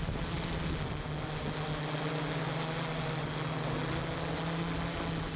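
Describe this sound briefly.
Multirotor drone's motors and propellers humming steadily close to the microphone, with a slight wavering in pitch and some wind rush.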